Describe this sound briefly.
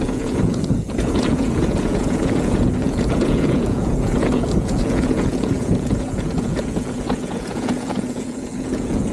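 Mountain bike descending a dirt singletrack at speed: a continuous rush of wind on the mic and tyre noise, with a steady hum and scattered knocks and rattles from the trail.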